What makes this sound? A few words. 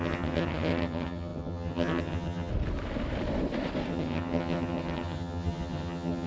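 skis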